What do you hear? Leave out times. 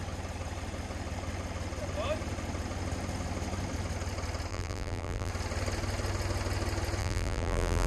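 Engine of a front loader running steadily while it lifts and lowers a heavy log on a chain.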